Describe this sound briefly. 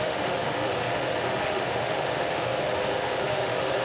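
Hydraulic press's pump motor running steadily with the ram at rest: a loud, even mechanical hum.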